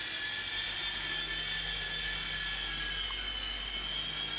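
Small electric RC helicopter (HeliZone ThunderBird) in flight: a steady, high-pitched whine from its electric motors and spinning rotor blades, the pitch sagging a little past the middle and coming back up.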